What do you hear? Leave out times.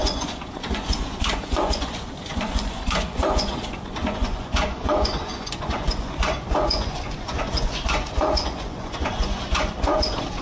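Bag-in-bag dip tea bag packing machine running: regular mechanical clacking.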